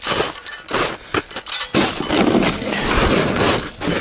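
Handling of the sled's metal hitch bar as it is fitted to the tow machine: a few clicks and knocks, then a steady scraping from about two seconds in.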